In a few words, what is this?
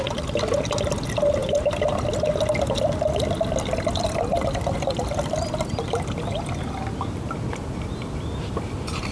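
pouring water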